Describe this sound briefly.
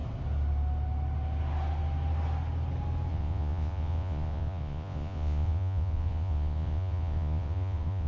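MAN TGX 470 truck's diesel engine droning steadily as heard from inside the cab while driving.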